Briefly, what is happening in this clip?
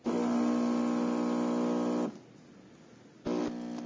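Home espresso machine's pump humming steadily in two runs.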